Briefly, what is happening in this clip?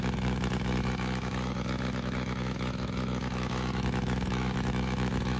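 Farmtrac tractor's diesel engine running at a steady speed while the tractor drives along a road.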